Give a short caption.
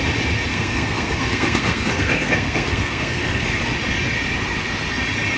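Indian Railways passenger coaches rolling past, wheels clattering over rail joints under a steady high-pitched squeal.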